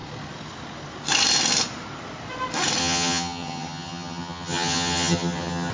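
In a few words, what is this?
cloth rubbing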